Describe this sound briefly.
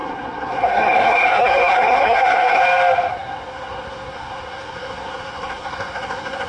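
Narrow-gauge steam locomotive.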